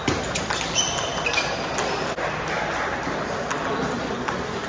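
Table tennis ball clicking off paddles and the table in a rally, irregular sharp clicks with the loudest about a third of a second in, mixed with fainter clicks from other tables. A couple of brief high squeaks about a second in, shoes on the floor.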